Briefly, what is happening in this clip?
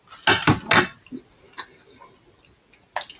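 Snow crab claw shell being cut with kitchen scissors and broken apart by hand: scattered sharp cracking clicks.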